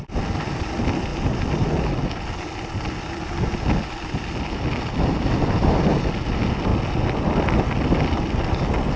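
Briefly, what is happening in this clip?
Wind buffeting the microphone while a mountain bike rolls along a dirt and gravel fire road, with the tyres crunching over loose stones and the bike rattling.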